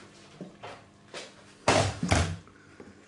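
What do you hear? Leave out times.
Kitchenware handled on a worktop: a stainless steel colander and a plastic mixing bowl knocked and set down, several sharp separate knocks spread through.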